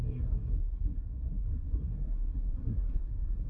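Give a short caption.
Steady road and engine noise of a car being driven, heard from inside the cabin as a constant low rumble.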